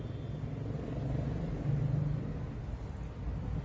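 Low rumble of a passing motor vehicle, swelling about two seconds in and then easing off.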